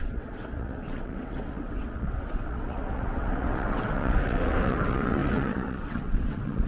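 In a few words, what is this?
footsteps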